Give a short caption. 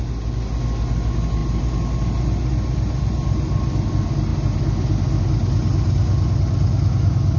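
GE GEU-40 diesel-electric locomotive pulling a train away.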